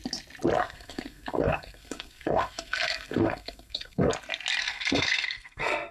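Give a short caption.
A person gulping a cold drink from a glass mug held to the lips.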